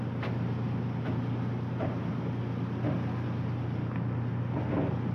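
Purse seine fishing boat's engine running with a steady low drone, with a few sharp knocks from work on deck.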